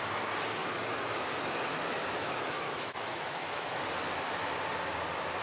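Bus and car traffic driving through a narrow road tunnel: steady, loud engine and tyre noise. A couple of short high hisses come about two and a half seconds in.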